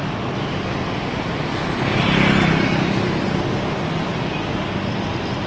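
Street traffic: vehicle engines with a steady low hum and road noise, one vehicle getting louder and passing about one and a half to two and a half seconds in.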